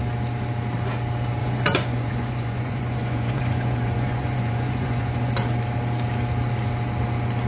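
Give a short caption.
A steady low hum with a thin whine above it, under a pan of thick chicken-and-potato sauce simmering on the cooktop. A metal spoon clinks against the skillet a handful of times as the stew is stirred.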